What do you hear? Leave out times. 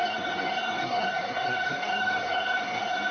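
Japanese level-crossing alarm bell ringing continuously in a fast, even repeating ding.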